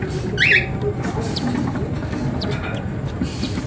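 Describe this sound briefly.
Three short, squeaky cockatiel chirps.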